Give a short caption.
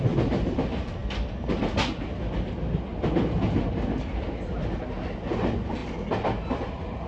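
Running noise inside a JR East E231 series commuter train car: a steady low rumble of the moving train with sharp clicks from the wheels on the track.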